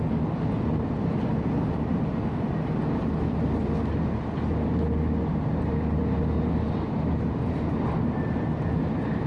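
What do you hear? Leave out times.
Nozomi Shinkansen bullet train running at speed, heard from inside the passenger car.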